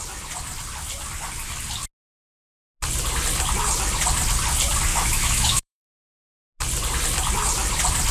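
Steady rush of running water, cut off twice by complete dropouts to silence about a second long; it comes back louder after the first.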